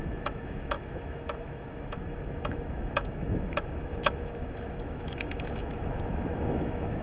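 Wind rumbling on the microphone on an open railway platform, with a string of sharp ticks about two a second and a faint steady high hum.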